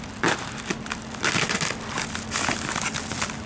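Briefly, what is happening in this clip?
Plastic Priority Mail mailer crinkling and rustling in irregular bursts as it is handled and slit open with a knife.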